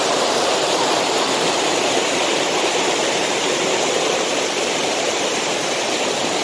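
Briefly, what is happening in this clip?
Mountain stream rushing over boulders in small cascades: a steady, unbroken water noise.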